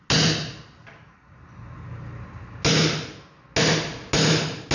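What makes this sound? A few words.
hammer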